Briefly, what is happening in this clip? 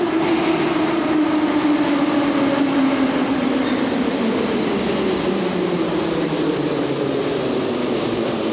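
Ezh3 metro train pulling into an underground station. Its traction motors whine and slide steadily down in pitch as it slows, over the rumble of the wheels. The sound grows louder as the cars come alongside.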